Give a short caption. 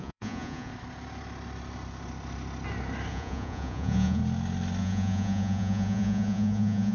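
Audi R8 V10 Performance's naturally aspirated 5.2-litre V10 running at a standstill.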